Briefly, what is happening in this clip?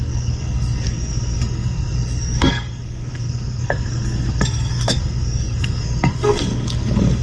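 Metal ingot mold and freshly cast copper ingot knocked out onto a stone slab.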